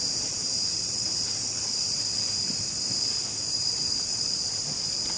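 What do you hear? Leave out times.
Evening insect chorus in woodland, a steady high-pitched chirring with a fast even pulse.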